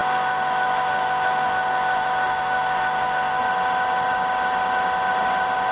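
Nomura NN32YB2 CNC Swiss-type lathe running: a steady, high-pitched machine whine made of several held tones over a mechanical hum. It cuts off suddenly at the end.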